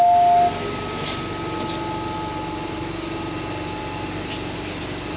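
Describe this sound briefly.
MTR M-Train metro car running, with a steady rumble and a thin motor whine that slowly falls in pitch.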